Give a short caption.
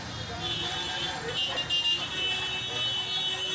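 Congested street traffic: engines of buses and cars idling and creeping.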